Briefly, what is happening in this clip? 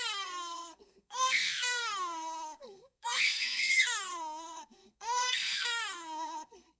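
Newborn baby crying.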